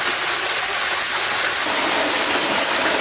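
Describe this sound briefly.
Small waterfall and stream running steadily, a continuous rush of water.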